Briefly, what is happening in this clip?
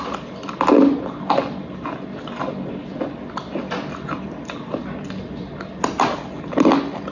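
Hard pretzel bitten and chewed close to the microphone: a series of sharp crunches.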